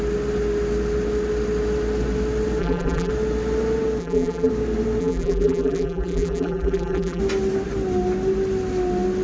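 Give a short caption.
Mobile crane's engine running as the crane drives, heard from inside the cab.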